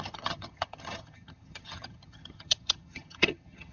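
A scatter of sharp clicks and light taps from handling, over a steady low rumble.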